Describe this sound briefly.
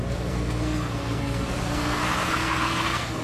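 Car engine revving up and down while a sedan drifts on wet pavement.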